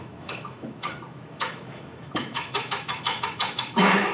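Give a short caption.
A woman imitating a hungry baby's nasal snorting.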